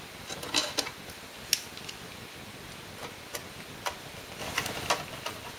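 Irregular small metallic clicks and ticks as a precision screwdriver drives the tiny screws back into the aluminium bottom case of a MacBook Pro, screws put in lightly at first.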